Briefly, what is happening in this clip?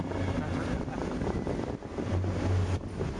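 Water jets of the Bellagio fountain rushing and splashing in a loud, steady wash, with wind buffeting the microphone.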